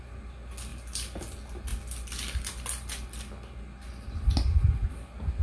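Fingers working open a small plastic lip-oil bottle: a sharp click at the start, then a run of faint scratchy, crackling plastic sounds, and a few dull bumps near the end.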